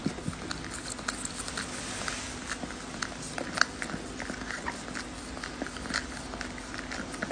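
Dachshund puppies licking and nibbling a frozen ice lolly: faint, quick licks and small crunching clicks.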